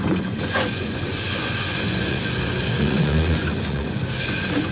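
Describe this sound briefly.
Chopped onion sizzling in hot oil in an aluminium pressure cooker pan as it is sautéed and stirred with a spatula.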